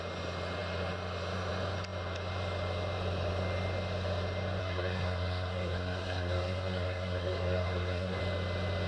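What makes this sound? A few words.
tractor engine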